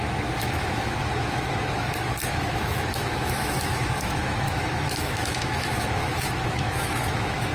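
Steady background hum, with faint scattered clicks and ticks of taped paper cut-outs being picked and peeled up off a painted paper sheet.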